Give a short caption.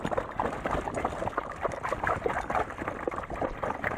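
Dogs lapping water from a pool on the rocks: a rapid, irregular run of wet laps and splashes.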